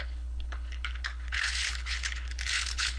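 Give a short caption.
Card-box packaging crinkling and tearing in a string of irregular rustling bursts as a sealed trading-card box and its packs are unwrapped.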